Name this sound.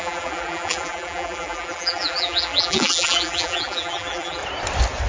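potato splash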